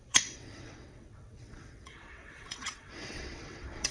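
Metal clicks from the steel receiver of a Smith & Wesson 916A shotgun as the cartridge cutoff is worked into place by hand. A sharp click comes about a third of a second in, two lighter clicks near the middle and one more near the end, with faint handling noise between.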